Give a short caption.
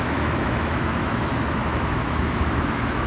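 Steady wash of city road traffic, cars running on the multi-lane road below.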